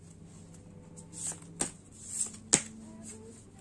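Oversized tarot cards being shuffled by hand: soft rustling with two sharp snaps of the cards about a second apart, the second one louder. The large cards are hard to shuffle.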